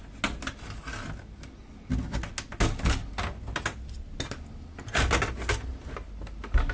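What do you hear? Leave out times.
Plastic snap clips on a laptop's palmrest cover clicking and snapping loose as it is pried off with a plastic pry tool. The clicks come irregularly.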